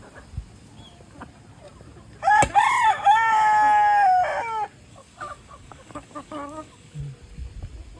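A rooster crows once, a loud call of about two and a half seconds starting near two and a half seconds in. Short clucking calls from the chickens follow.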